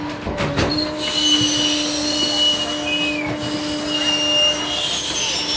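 Rear-loader garbage truck's hydraulic packer running, a steady whine with a high hiss, after a knock about half a second in.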